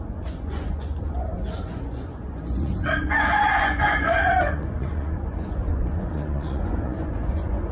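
A rooster crowing once, about two and a half seconds in, lasting nearly two seconds.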